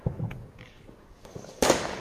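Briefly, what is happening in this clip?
Aerial fireworks going off: a string of sharp bangs, irregularly spaced.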